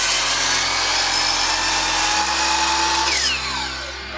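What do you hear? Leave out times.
DeWalt sliding compound miter saw running and crosscutting a glued-up hardwood cutting board blank to square its edge.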